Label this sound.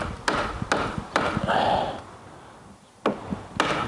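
rod knocking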